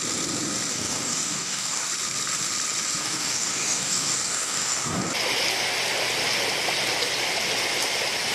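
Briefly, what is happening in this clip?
Floodwater rushing through a flooded street, a steady loud rush of water.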